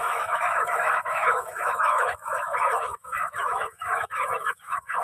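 Cow being milked by hand: jets of milk squirting from the teats in a rapid hissing rush, breaking up in the second half into separate squirts about three a second.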